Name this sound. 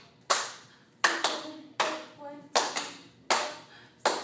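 hand clap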